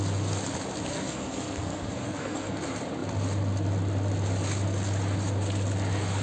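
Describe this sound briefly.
Bubble wrap and plastic packaging crinkling and rustling as it is handled, with a few sharp clicks.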